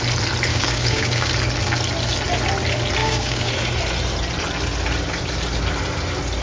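Breaded chicken wings deep-frying in hot oil in a pan: a steady sizzle full of fine crackles, over a steady low hum.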